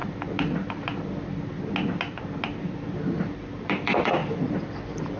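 Light clicks and taps of a plastic coffee scoop against a stainless-steel espresso portafilter as ground coffee is spooned into the basket, with a quick run of louder clacks about four seconds in.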